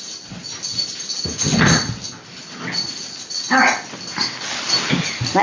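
Yorkshire terrier puppy whimpering and giving a short, loud yelp about one and a half seconds in, eager for a new toy. Under it, the crinkly rustle of the toy's tags and packaging being handled.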